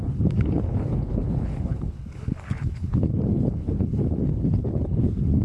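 Wind buffeting the camera's microphone: a loud, uneven low rumble that never lets up.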